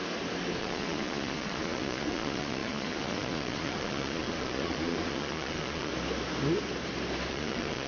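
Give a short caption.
Steady rush of fast-flowing tributary water below the dam.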